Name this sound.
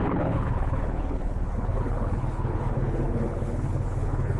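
helicopter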